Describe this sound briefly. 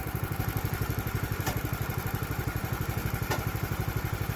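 Portable band sawmill's gas engine running steadily at idle, with several sharp wooden knocks as boards are set on edge on the mill bed.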